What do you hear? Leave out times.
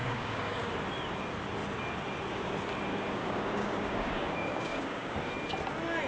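Low, steady hum of a car driving slowly through city traffic, road and engine noise without any sudden events.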